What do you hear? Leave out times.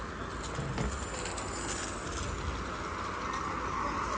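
Steady traffic noise, a low rumble of passing vehicles.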